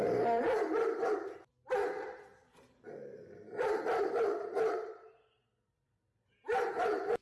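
A large dog barking in rapid volleys of several barks each, in four bursts with short silent pauses between them.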